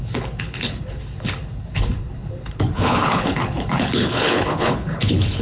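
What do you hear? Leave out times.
Pencil scratching on drafting paper while a plastic pattern ruler and tape measure slide and rub across the sheet, in short bouts.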